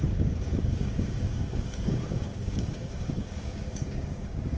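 Wind rumbling on the microphone of a moving bicycle, with tyre noise from rolling over the road. A few faint ticks sound now and then.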